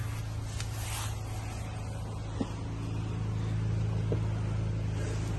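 Hyundai Santa Fe 2.5 T-GDi engine idling as a steady low hum, heard from the cabin with the door open, with two light clicks from the rear seat being handled.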